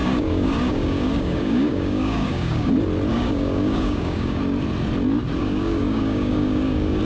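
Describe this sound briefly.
Sport quad (ATV) engine under race load, its revs climbing and dropping again and again as the rider accelerates, shifts and backs off over rough desert terrain.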